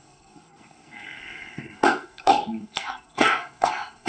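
A person coughing after chugging warm soda from a can: a short breathy hiss, then two sharp coughs about two seconds in, followed by a run of shorter coughs about two a second.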